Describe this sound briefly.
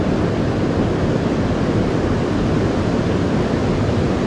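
Steady, unbroken rush of fast-flowing river water over rapids.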